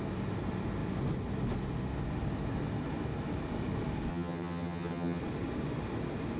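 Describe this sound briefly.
Steady low rumble inside a moving car: engine and road noise while driving slowly.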